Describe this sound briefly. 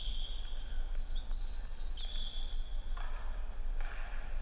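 Basketball being dribbled on a hardwood gym floor, with several high-pitched rubber sneaker squeaks as players cut and change direction, over a steady low hum.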